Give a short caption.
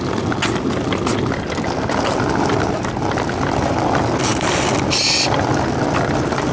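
Wheeled suitcase rolling over rough concrete pavement, its wheels rattling steadily with scattered clicks.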